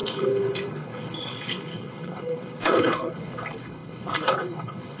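Wooden chopsticks tapping and scraping against steel plates, a scatter of light clicks with one loud clack about two and a half seconds in, followed by a brief vocal sound.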